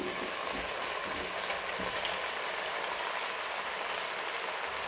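Pan of stir-fried chicken and vegetables sizzling steadily as boiled macaroni is tipped in from a plastic strainer, with a few faint soft clicks.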